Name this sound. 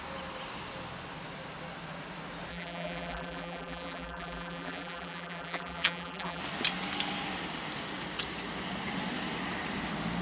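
car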